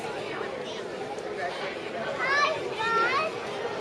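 Babble of many young children chattering and calling out at once, with two high-pitched child calls standing out about two and a half and three seconds in.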